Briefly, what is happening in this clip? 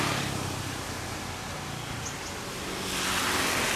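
CC 206 diesel-electric locomotive engine running with a steady low hum as the train approaches.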